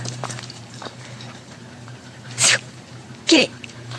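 A border collie gives one short, sharp snort like a sneeze, a little past halfway, as it sniffs close at a turtle on the ground. A woman shouts 'Get it!' just after.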